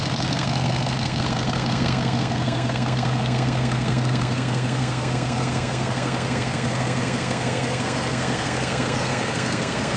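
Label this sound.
car engine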